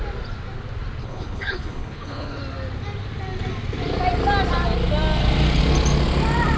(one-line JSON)
{"title": "Jialan, Jinfeng Township, Taitung County - In the streets of the tribe", "date": "2018-04-03 16:12:00", "description": "In the streets of the tribe, Traffic sound, Dog barking, Bird cry", "latitude": "22.59", "longitude": "120.96", "altitude": "84", "timezone": "Asia/Taipei"}